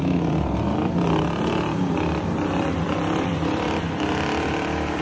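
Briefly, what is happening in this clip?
Diesel truck engines running hard through straight exhaust stacks, loud and continuous.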